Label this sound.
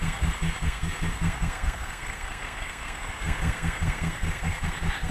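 tram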